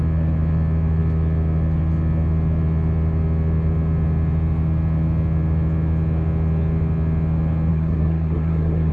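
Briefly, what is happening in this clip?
Steady cabin drone of an Airbus A319 jet airliner in flight, heard from inside the cabin: engine and airflow noise with a constant hum of several steady low tones that doesn't change.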